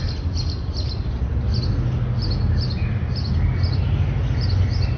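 Street ambience: a steady low rumble of traffic, with a small bird giving short, high chirps over and over, about two a second.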